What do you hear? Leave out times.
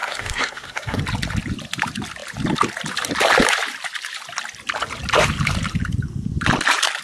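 Crucian carp flapping and splashing in a mesh keepnet held in shallow water, with water trickling and sloshing through the net, in uneven bursts with short pauses.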